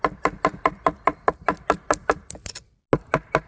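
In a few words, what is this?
knife chopping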